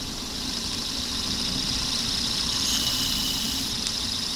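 Small electric motor spinning a car timing-belt tensioner pulley through a thin belt: a steady high whir with a faint low hum, growing slowly louder, with a couple of faint ticks near the end.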